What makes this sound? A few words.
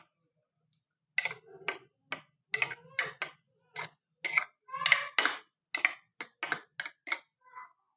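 spoon and bowl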